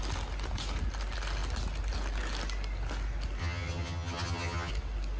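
Clear plastic mailer bag crinkling and rustling as it is pulled at and opened by hand, with many short sharp crackles over a steady low hum.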